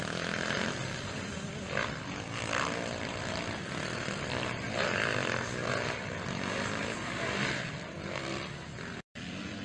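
Several motocross dirt bikes racing, their engines revving up and down over one another as riders take the jumps. The sound cuts out for a split second about nine seconds in.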